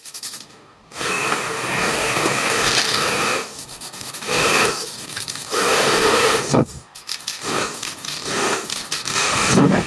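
A few quick ticks, then repeated rubbing strokes on the wooden table, in bursts of a second or two, stopping abruptly near the end.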